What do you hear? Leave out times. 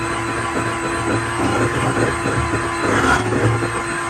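Electric hand mixer running steadily at speed, its motor whining on one steady tone, with irregular ticks of the metal beaters knocking against the stainless steel bowl as they whip thick cream.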